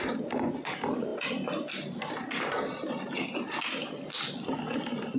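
Close-up eating sounds of people eating grilled chicken and rice: chewing, wet mouth smacks and many small irregular clicks, with light clinks of a utensil on a plate.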